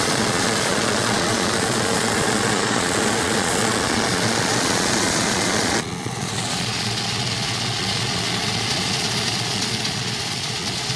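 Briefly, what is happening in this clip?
Claas combine harvester running as it cuts grain: a steady heavy engine and machinery noise.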